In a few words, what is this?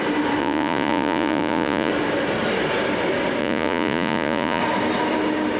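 train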